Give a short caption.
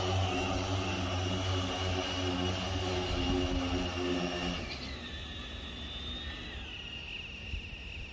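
Propellers of a 1200 mm six-rotor drone droning as it hovers and manoeuvres low overhead.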